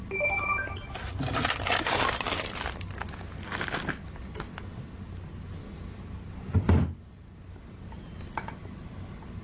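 Close handling noise as small plastic baby-supply items are moved about: rustling and clattering for a few seconds, a few short beep-like tones near the start, then one loud thump about six and a half seconds in.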